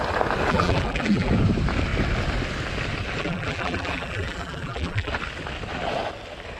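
Mountain bike rolling downhill on a loose gravel track: wind rumbling on the handlebar-mounted camera's microphone, mixed with the crunch of tyres on gravel and many small rattles from the bike.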